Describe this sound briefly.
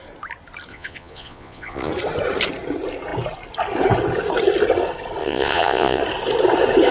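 Shallow river water gurgling and trickling close to the microphone, around the legs of someone wading.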